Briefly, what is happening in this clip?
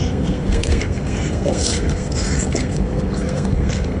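Knocks and rustling of a phone being handled and propped up.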